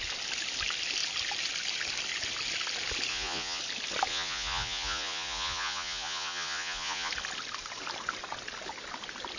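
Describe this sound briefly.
Water from a fountain spout pouring and trickling into a concrete trough, a steady splashing hiss.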